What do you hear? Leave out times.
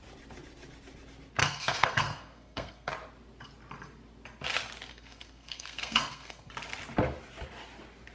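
Stainless steel kitchen utensils (ladles, tongs, whisk, mesh strainer) clinking and clattering as they are picked up and set down in a drawer organizer tray.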